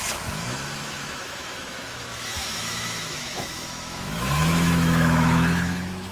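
Car engine starting and revving: it starts abruptly, rises in pitch about half a second in and again about four and a half seconds in, and is loudest just after that before fading out.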